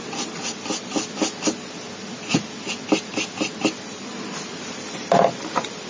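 Light, quick taps of a watercolour brush, about three or four a second, stopping after about four seconds; a single sharper knock follows a little after five seconds.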